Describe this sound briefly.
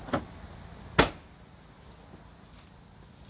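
Car hood being closed: a couple of lighter knocks.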